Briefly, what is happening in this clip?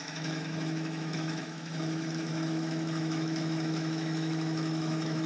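Turning tool cutting into a maple crotch blank spinning on a wood lathe: a continuous hiss and rasp of the cut.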